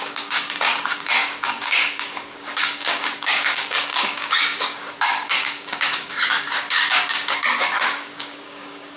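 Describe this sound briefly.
A plastic bottle being handled and poked at its neck with a pen: a run of irregular crinkles, clicks and taps of thin plastic, over a faint steady hum.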